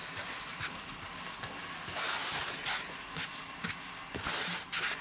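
Flour-dusted hands gathering and pinching soft Ossetian pie dough closed into a ball on a floured wooden board: quiet rubbing and handling, with two brief louder swishes about two seconds and four and a half seconds in.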